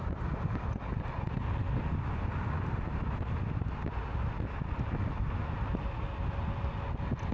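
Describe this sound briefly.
Wind buffeting the action camera's microphone during a steady ride on a Kukirin G4 electric scooter, mixed with road and tyre noise. A faint steady whine comes and goes at times.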